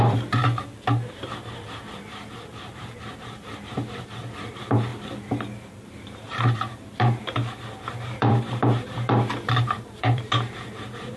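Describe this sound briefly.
Wooden rolling pin rolling out flatbread dough on a round board: irregular clicks and knocks as the pin taps and rocks against the board, with soft rubbing in between. A faint steady low hum runs underneath.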